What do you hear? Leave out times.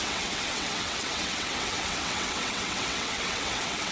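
Steady hiss and hum inside the cabin of a McDonnell Douglas MD-80 taxiing slowly, its engines at idle under the constant rush of the cabin air-conditioning.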